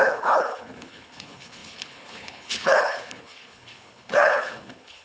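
English bulldog barking at a small remote-controlled toy robot: two barks close together at the start, then single barks about two and a half and four seconds in.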